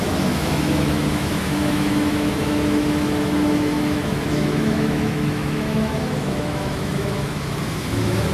Tainan Fire Department 台南市消防局 - Swallows singing 燕子鳴叫聲
In the afternoon, swallows are singing around the Tainan Fire Department.
Tainan City, Taiwan